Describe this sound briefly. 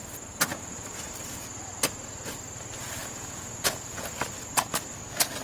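Insects, crickets or similar, chirring in a steady high continuous tone, with about seven sharp knocks or clicks scattered through it.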